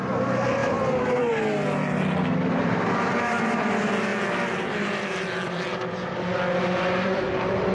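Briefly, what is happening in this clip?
Race car engines passing at speed, several in turn, their pitch sliding up and down as they go by.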